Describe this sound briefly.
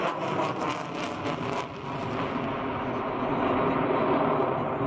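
Sukhoi Su-57 fighter jet's engines thundering through a display pass.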